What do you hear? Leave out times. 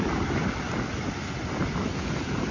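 Sea surf breaking and washing up the sand in steady, swelling waves, with wind buffeting the microphone.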